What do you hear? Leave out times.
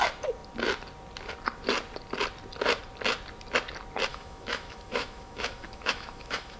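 A person chewing crunchy food close to the microphone.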